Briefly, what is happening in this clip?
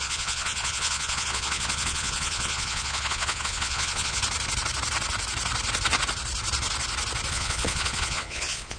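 Abrasive sanding on a rusty old knife. Irregular scraping strokes come first.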